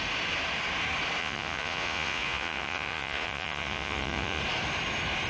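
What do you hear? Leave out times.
Four-engine Airbus A340's jet engines running at low taxi power as the airliner rolls and turns onto the runway: a steady rushing whine.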